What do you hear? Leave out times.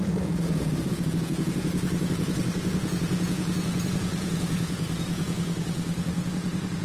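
Street traffic: a steady engine hum with cars and motorcycles passing one after another.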